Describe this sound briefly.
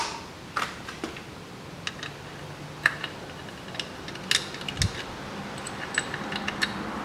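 Hand ratchet clicking in short scattered runs, with light metal-on-metal taps, as the three bolts holding the CVT's oil strainer to the valve body are undone.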